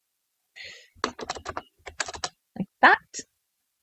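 Typing on a computer keyboard: a quick run of about ten keystrokes, entering values into a field, followed by a couple more keystrokes. About three seconds in there is a short wordless vocal sound.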